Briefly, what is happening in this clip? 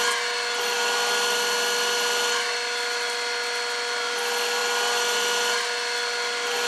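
Milling machine spindle running with a steady motor whine.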